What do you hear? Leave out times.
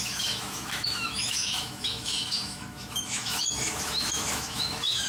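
Gouldian finches chirping in an aviary: many short, high chirps from several birds, overlapping.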